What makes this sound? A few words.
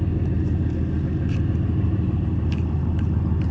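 ferry engine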